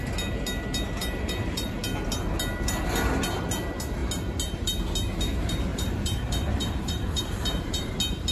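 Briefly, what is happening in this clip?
Freight train of covered hopper cars rolling past a grade crossing, a steady heavy rumble with occasional sharp clanks of wheels over the rail joints.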